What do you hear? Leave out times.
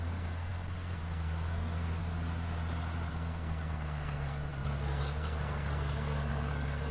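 Komatsu D51PX bulldozer's diesel engine running loud and steady.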